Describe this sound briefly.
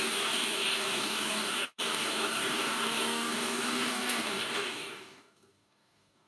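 Bajaj mixer grinder running with its steel jar, grinding mango ginger chutney.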